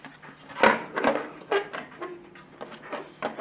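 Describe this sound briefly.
PC case panels being handled and fitted together, making a series of knocks and clicks.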